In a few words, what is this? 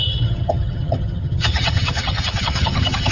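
food shaking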